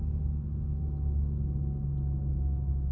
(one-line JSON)
{"title": "marshland Staten Island", "date": "2012-01-09 14:10:00", "description": "distant sounds of shipping", "latitude": "40.61", "longitude": "-74.19", "altitude": "254", "timezone": "America/New_York"}